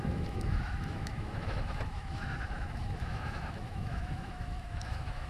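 Shimano Steps E8000 mid-drive motor of a Focus Jam² 9.6 Plus electric mountain bike whining steadily at one pitch under pedal assist, over a low rumble of wind on the microphone.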